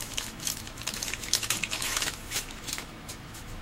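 Foil wrapper of a 2023 Bowman Mega baseball card pack crinkling and tearing as it is opened by hand: faint, short rustles that die down toward the end.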